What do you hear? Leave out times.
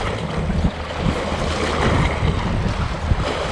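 Wind on the microphone and sea water washing around a small fishing boat, with a low steady hum underneath.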